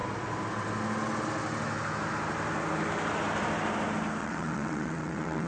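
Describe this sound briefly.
A vintage car's engine running as the car drives slowly along the street.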